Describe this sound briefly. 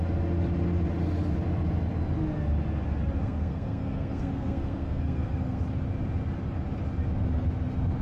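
Optare Versa single-deck bus's engine and drivetrain heard from inside the passenger saloon while driving.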